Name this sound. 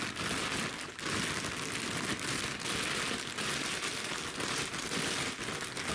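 plastic bag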